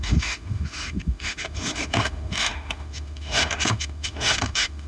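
Skateboard on rough asphalt: scraping and rubbing noises with a sharp clack about two seconds in and a run of smaller knocks near the end.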